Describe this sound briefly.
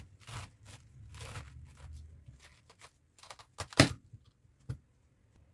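Large kitchen knife cutting down through a whole head of green cabbage on a wooden cutting board: crisp crunching and tearing of the leaves in a series of strokes.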